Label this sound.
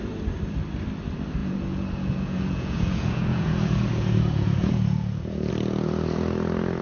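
motorcycle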